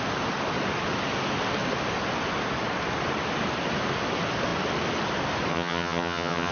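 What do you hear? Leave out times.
A rainforest creek running, a steady, even rush of water.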